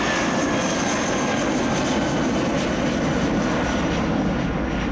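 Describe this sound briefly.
Airbus A319 jet engines. For the first stretch they run steadily at a moderate level with a thin high whine, with the airliner on the ground.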